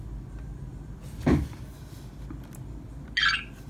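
Handling noise from a hand-held plastic tricorder toy: one sharp clack about one and a half seconds in, then a short higher-pitched rasp and a click near the end.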